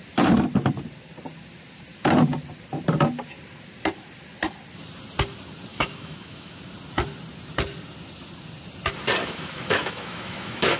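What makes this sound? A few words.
tool strikes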